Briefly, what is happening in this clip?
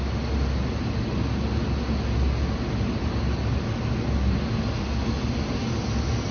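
Glass-processing machinery running: a steady low hum under a constant hiss, from the robot's vacuum gripper, roller conveyors and CNC glass machines working together.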